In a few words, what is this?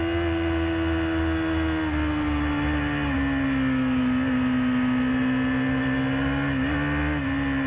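motorcycle engine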